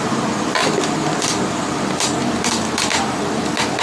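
Light, irregular clicks and taps of fingers handling a cardboard airsoft-pistol box, faint and scattered.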